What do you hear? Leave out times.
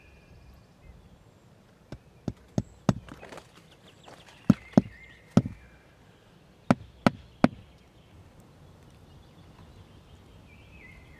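Hatchet striking a cedar plank under a salmon fillet.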